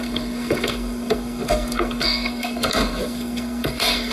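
Irregular plastic clicks and taps of a Ninja blender's pitcher, lid and base being handled and fitted together, the loudest about four seconds in, over a faint steady low hum. The blender motor is not running.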